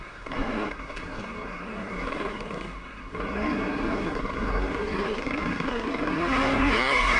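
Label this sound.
dirt bike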